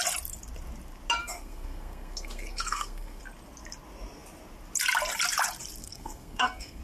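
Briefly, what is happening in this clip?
Water poured from a glass cup into a stainless steel pot in three short splashing pours, with a few small knocks between them.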